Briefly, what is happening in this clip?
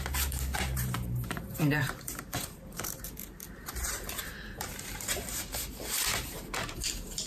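A packet of paintbrushes being handled and opened, a run of small irregular clicks and rustles from the card-and-plastic packaging as the brushes are pulled out.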